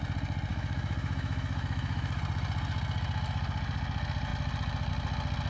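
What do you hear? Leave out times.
Two-wheel power tiller's single-cylinder diesel engine running steadily under load as it tills the field.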